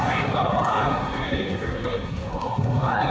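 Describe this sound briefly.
Horse's hoofbeats on the soft dirt footing of an indoor riding arena as it canters a jump course.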